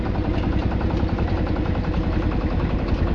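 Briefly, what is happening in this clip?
Old tractor engine idling, with a steady, rapid, even beat.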